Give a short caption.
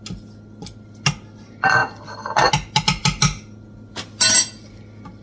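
Metal spoon clinking and scraping against the stainless-steel inner pot of an electric pressure cooker as meat and greens are moved around, in scattered knocks.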